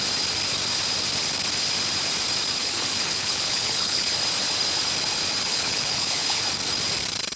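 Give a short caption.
Bosch RH540M rotary hammer running free with its brush cover off and the brushes exposed.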